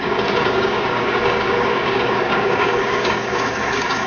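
Drill press motor running steadily with a constant hum while the main drill bit is fed into a flintlock barrel to drill out the touch hole.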